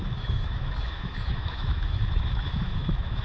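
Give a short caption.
Rushing river water around a wader's legs, with wind rumbling on the microphone.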